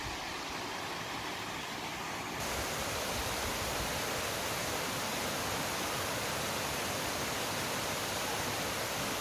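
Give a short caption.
A large river waterfall, water cascading over rock steps.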